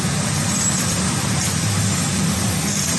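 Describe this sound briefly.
Steady low rumble of motor-vehicle engine noise.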